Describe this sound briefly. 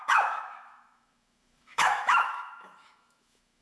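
Shih Tzu barking on command to "speak": about ten short, sharp barks in quick pairs and threes.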